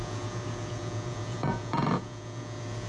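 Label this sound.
dishes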